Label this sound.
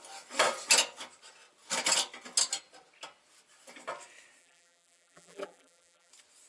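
metal scraping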